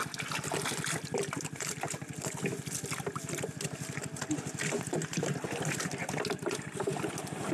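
Water splashing and dripping as a wet fine-mesh fishing net holding fish is handled and shaken out in shallow water, with many small irregular splashes and knocks.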